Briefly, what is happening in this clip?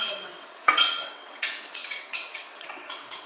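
Tableware clinking: utensils knocking against bowls and dishes, several sharp clinks.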